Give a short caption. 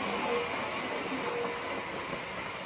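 Furness Railway No 20, an 1860s 0-4-0 steam locomotive, hissing steam steadily as its train moves slowly by. The hiss fades gradually.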